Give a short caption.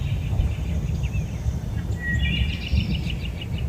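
Small songbirds singing: repeated short, high chirps and trills over a steady low rumble.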